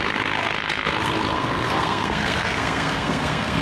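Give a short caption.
Small motorcycle and motorcycle-sidecar tricycle engines running and passing in street traffic, their pitch rising and falling as they go by.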